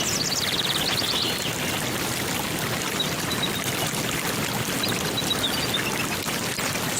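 Steady rush of flowing water, with short, high, rapid trills near the start and again near the end.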